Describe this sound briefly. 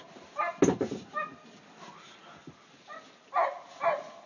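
A dog barking repeatedly: short barks, singly and in quick pairs or threes.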